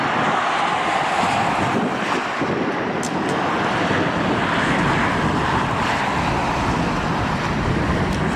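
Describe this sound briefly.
Twin-engine business jet taking off, its engines a steady loud roar.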